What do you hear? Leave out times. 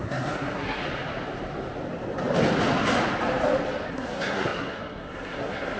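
Skateboards clacking and thudding on concrete at irregular intervals.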